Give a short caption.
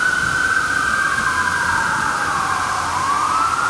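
An emergency vehicle's siren wailing.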